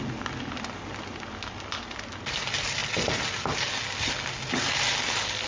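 Sauce sizzling in a hot frying pan while a wooden spoon stirs it, with scattered light knocks of the spoon against the pan. The sizzle grows louder about two and a half seconds in, as the stirring starts.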